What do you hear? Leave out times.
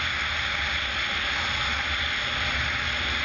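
2013 Polaris Assault snowmobile running at a steady high speed over snow, its engine and track noise mixed with a constant rush of wind over the camera. The sound stays even throughout, with no change in throttle.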